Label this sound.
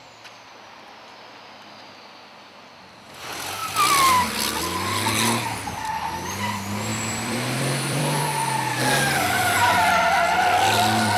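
semi truck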